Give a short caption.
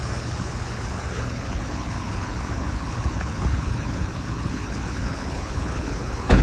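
Steady hum and hiss of background noise.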